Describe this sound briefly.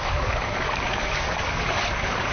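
Water trickling steadily in a small ditch stream.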